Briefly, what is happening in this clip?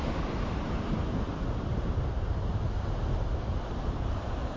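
Surf breaking and washing up a sandy beach: a continuous, steady rush of waves and foam, with wind buffeting the microphone in a low rumble underneath.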